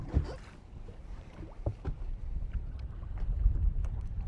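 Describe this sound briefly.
Wind buffeting the microphone aboard a small fishing boat on choppy water, a steady low rumble, with a few scattered light knocks.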